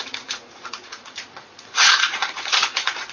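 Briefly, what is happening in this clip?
Foil wrapper of a Pokémon trading card booster pack crinkling and tearing as it is pulled open by hand.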